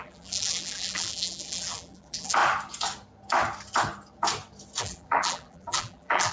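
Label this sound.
knife chopping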